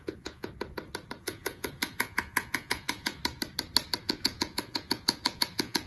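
A paintbrush loaded with watered-down paint tapped rapidly against the side of a jar, about six light taps a second in a steady rhythm, flicking paint spatter onto the paper below.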